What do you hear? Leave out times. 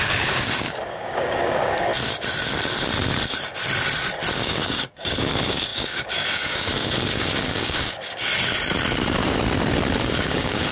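A hand turning tool cutting into jackfruit wood spinning on a lathe.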